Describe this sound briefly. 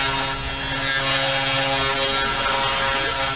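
3018 mini CNC router running an engraving job: a steady spindle hum.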